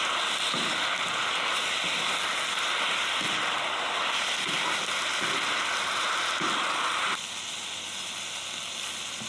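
Pork and vegetables sizzling steadily as they are stir-fried on a cast-iron cauldron-lid griddle (sotttukkeong), with a wooden spatula knocking and scraping against the lid now and then. The sizzle drops somewhat quieter near the end, then cuts off suddenly.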